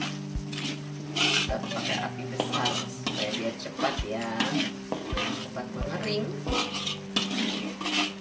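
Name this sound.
spatula in wok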